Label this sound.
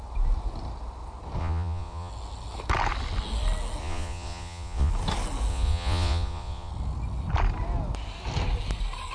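skatepark riding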